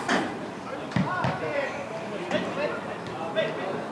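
A football being kicked on the pitch, twice, with sharp thuds, over shouting voices.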